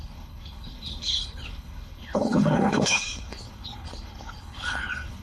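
Kitchen utensils being handled: about halfway through, a short clatter ends in one ringing metallic clink. Birds chirp faintly in the background.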